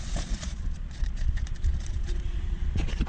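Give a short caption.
Corrugated cardboard scraping and plastic wrap crinkling as hands pull a packing insert out of a box and handle a plastic-wrapped seat, with many short crackles.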